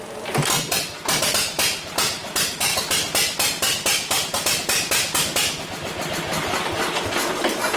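Rusty 1946 Wisconsin AHH single-cylinder air-cooled engine starting up: slow, sharp firing beats about three to four a second, then settling into a steadier, even run about five seconds in.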